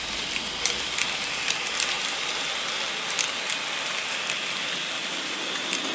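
N gauge model train of coaches rolling along the track: a steady fine hiss of small wheels on rail, with irregular light clicks.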